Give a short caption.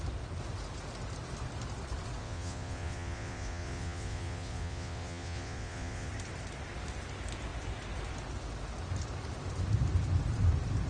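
Steady rain falling in a thunderstorm, with thunder rolling several times.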